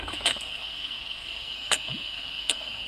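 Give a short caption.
Fish feeding on floating bread at the surface by the bank: a scattered series of short, sharp slurps and splashes.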